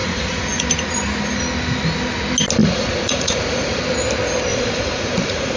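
Allen key clicking and clinking against the metal end cover of an aerator motor as its screws are worked: a scatter of sharp metallic ticks, with a heavier knock about two and a half seconds in.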